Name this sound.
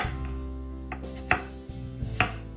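knife chopping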